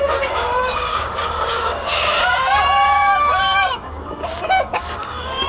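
A dense flock of chickens clucking and calling, with a rooster crowing once about two seconds in and another crow beginning near the end.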